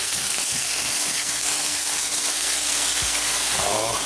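Thin beef fillets sizzling in hot oil on a flat electric griddle, with aubergine slices and green pepper strips frying beside them; a steady, even sizzle.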